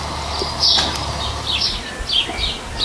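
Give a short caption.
Small birds chirping in a quick series of short, high calls.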